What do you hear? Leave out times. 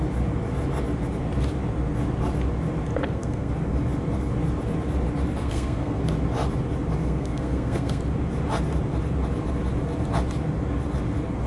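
Fine fountain-pen nib of a Penbbs 355 writing cursive on lined notebook paper: faint, continuous light scratching of pen strokes.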